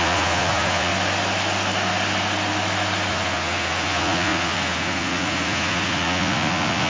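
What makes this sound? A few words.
truck engine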